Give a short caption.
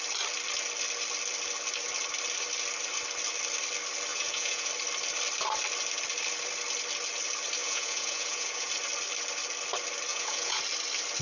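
Hot oil sizzling steadily as food deep-fries in a pot, with a few sharp clicks of utensils.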